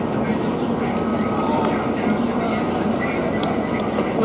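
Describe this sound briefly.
Steady outdoor background noise with indistinct voices of people nearby.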